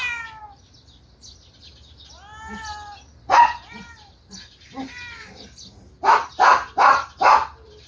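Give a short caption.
Animal calls: short, loud cries in clusters of up to four, with fainter rising-and-falling calls between them.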